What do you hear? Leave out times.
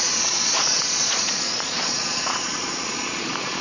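Handheld flame-thrower weed torch burning with a steady hiss, its flame played over weeds on gravel.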